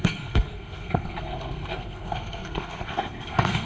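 Volleyball being hit during a rally: a sharp smack of the ball about a quarter second in, a couple of softer touches after it, and a loud double smack near the end as the ball is attacked and blocked at the net. Faint voices carry underneath.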